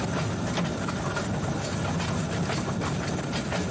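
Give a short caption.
2-foot-gauge electric locomotive running along the track, heard from its cab: a steady low hum from the drive, with wheel and rail noise.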